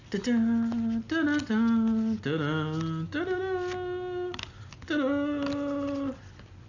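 A man humming a slow, wordless tune in about six long held notes that step up and down in pitch.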